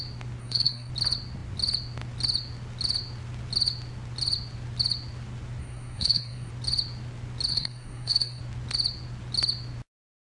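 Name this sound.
cricket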